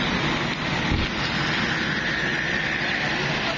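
Steady road traffic noise from motorbikes and other vehicles passing on the road, with a faint whine that rises and fades about halfway through as one passes.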